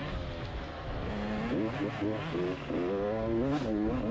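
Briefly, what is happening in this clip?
Motocross bike engine revving hard on the track, its pitch climbing and dropping several times as the throttle is worked and the gears change.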